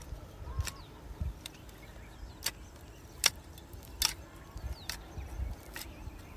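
Long-handled hoe chopping into dry red soil while digging out a planting hole, with sharp strikes roughly once a second.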